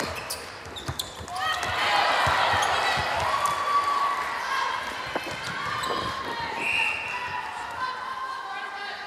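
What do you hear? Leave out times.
Indoor netball court sounds: trainers squeaking and feet and the ball thudding on the wooden floor, with players' calls and crowd voices echoing in the hall.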